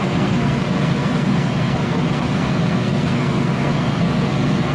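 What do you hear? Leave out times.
Steady low hum and rumble of coin laundry machines running, with a few faint ticks.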